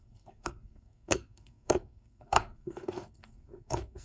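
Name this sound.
slime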